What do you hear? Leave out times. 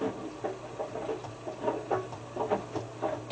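Hotpoint HF8B593 washing machine drum turning slowly.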